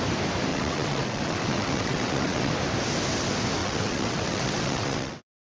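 High-pressure water jet spraying and rinsing down the concrete walls of a reservoir tank: a steady loud hiss and rush of water that cuts off suddenly near the end.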